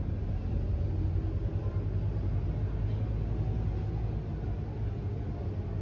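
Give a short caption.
Interior running noise of a Scania K230UB single-deck bus, its five-cylinder diesel engine and drivetrain giving a steady low rumble with a whine that rises and falls as the bus drives. Rain and tyre noise from the wet road mix in.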